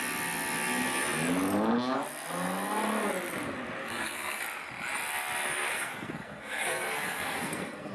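Nissan GT-R R35's twin-turbo V6 revving as the car pulls away, its pitch climbing and dropping several times. A louder, rougher rush of noise comes in near the end.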